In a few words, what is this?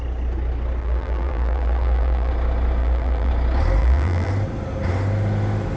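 truck engine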